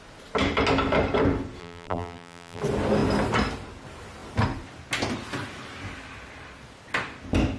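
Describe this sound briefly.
Hand-washing dishes at a steel kitchen sink.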